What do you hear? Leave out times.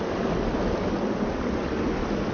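Shallow, rocky stream rushing steadily over stones in a fast riffle around the wader's legs.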